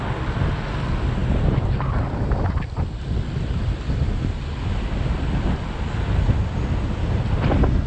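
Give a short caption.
City traffic heard from a moving bicycle, with wind rumbling on the microphone.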